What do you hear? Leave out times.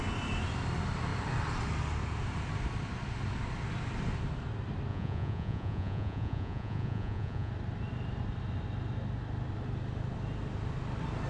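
Steady low engine and road rumble of driving through busy city traffic.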